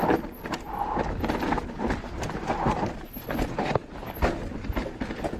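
Mountain bike riding over rough, rocky trail: an irregular run of knocks and clatters from the tyres, chain and frame striking the rocks, over a steady low rumble.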